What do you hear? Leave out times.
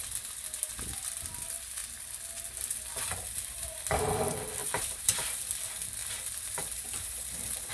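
Battered squid strips sizzling in hot oil in a nonstick frying pan, a steady high hiss. Scattered sharp clicks and scrapes come from metal tongs turning the pieces against the pan.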